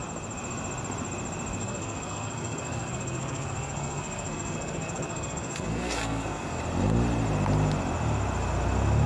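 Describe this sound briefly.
Low rumbles outdoors.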